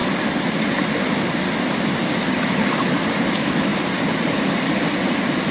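Shallow river water flowing in a steady, continuous rush.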